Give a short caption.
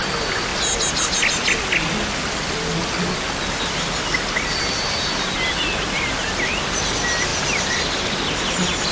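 Birds singing, with short chirps and quick trills at intervals over a steady soft hiss of outdoor background noise.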